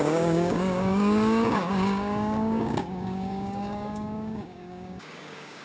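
Ford Fiesta rally car's turbocharged four-cylinder engine accelerating hard away, its pitch climbing and dropping back with quick upshifts about a second apart, then fading as the car pulls away. Near the end a fainter engine is heard further off.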